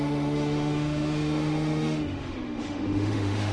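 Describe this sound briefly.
Supercharged engine of a tube-chassis off-road crawler running steadily while driving on the road, on a run to break in newly installed axle gears.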